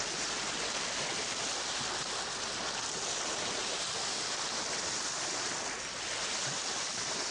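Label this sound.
lake waves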